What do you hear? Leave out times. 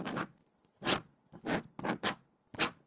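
Pen writing on paper.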